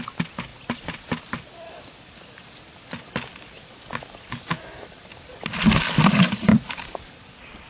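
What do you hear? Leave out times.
Quail pecking grain off a hard trap lid.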